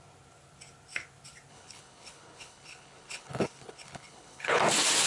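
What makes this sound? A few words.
carving knife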